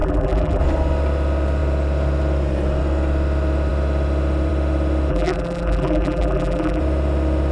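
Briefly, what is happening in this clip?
Mecalac 6MCR compact tracked excavator's diesel engine running at a steady, unchanging pitch while the machine works slowly on the dirt in loader mode.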